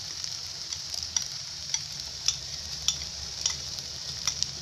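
Fried rice sizzling in a hot pan as it is stir-fried, with sharp clicks of the stirring utensil against the pan about twice a second over a steady high hiss.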